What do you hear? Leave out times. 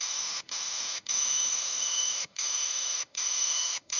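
Graco Ultra Max handheld airless paint sprayer's pump buzzing loudly as the trigger is pulled in nine short bursts, each cutting off cleanly, while it sprays paint.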